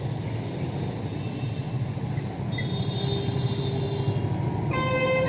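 Hose water spraying with road traffic going by; a faint vehicle horn sounds about two and a half seconds in, then a loud, steady vehicle horn starts about four and a half seconds in and is held.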